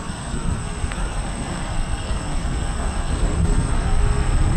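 Distant train approaching along the line: a low, uneven rumble that grows louder toward the end.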